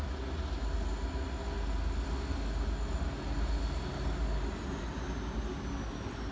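Train running: a steady low rumble, with a faint high whine that falls in pitch about five seconds in.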